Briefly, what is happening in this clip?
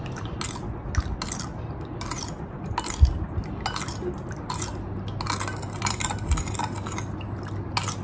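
Porcelain soup spoon clinking against a small ceramic bowl while a soy sauce marinade is stirred.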